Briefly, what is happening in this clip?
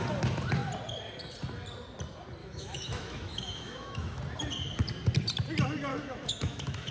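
A basketball bouncing on a hardwood gym floor, with runs of quick dribbles, under indistinct shouting from players and onlookers. It all echoes in a large gymnasium.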